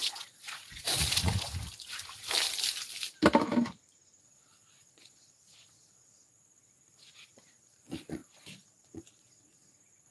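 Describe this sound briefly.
Steady high-pitched drone of insects such as crickets.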